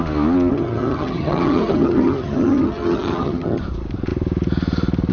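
Dirt bike engine revving, its pitch rising and falling again and again, then settling to a steady drone for the last couple of seconds.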